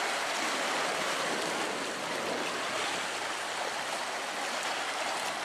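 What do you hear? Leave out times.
Sea surf washing over and around a rocky reef: a steady rushing hiss of water.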